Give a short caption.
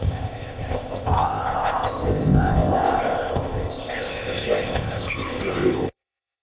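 Sounds of an indoor volleyball match in a large, echoing hall: players' shouts and calls, sharp ball strikes, and short high squeaks of shoes on the court floor.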